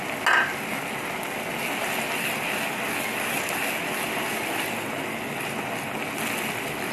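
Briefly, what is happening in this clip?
Tomato-and-onion masala bubbling and sizzling in a non-stick frying pan, a steady hiss.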